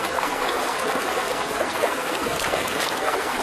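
Running water trickling and splashing in a steady wash, with scattered small drips: a rain puddle on the street draining into a drain hole.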